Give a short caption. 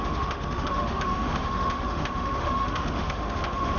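1968 Chevrolet C70 grain truck running while its dump hoist raises the grain box.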